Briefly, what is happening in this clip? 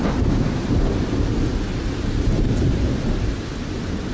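Thunderstorm: rolling thunder rumbling over steady rain.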